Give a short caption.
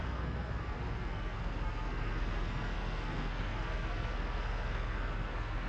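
Road traffic: a steady roar of passing vehicles.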